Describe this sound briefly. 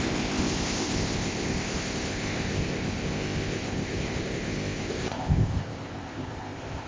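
Steady rushing noise of ocean surf with wind on the phone microphone.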